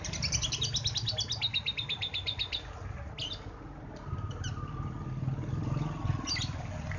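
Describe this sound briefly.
Male lovebird chattering in long runs of fast, high chirps with short breaks.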